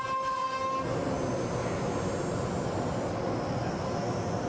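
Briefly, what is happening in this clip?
CNC router running.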